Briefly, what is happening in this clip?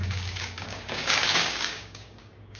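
Plastic film on a new toilet seat crinkling and rustling as the seat is handled and set on the ceramic toilet, with a few light knocks.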